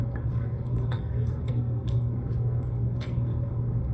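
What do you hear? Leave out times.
A person chewing a mouthful of food.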